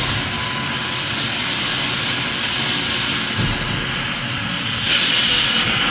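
Electric drive motors of a LEGO Technic Transformation Vehicle whirring as its tracks drive it across a laminate floor. A louder stretch of about a second comes about five seconds in.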